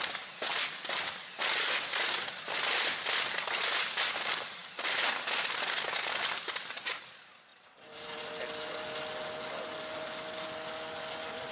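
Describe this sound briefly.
Shvetsov ASh-62 nine-cylinder aircraft radial engine being started from cold: it fires unevenly in a string of irregular pops and coughs as the cylinders catch.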